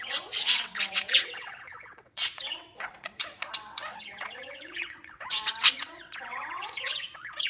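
Budgerigar warbling: a rapid, continuous chatter of chirps, clicks and squawks mixed with short gliding whistles.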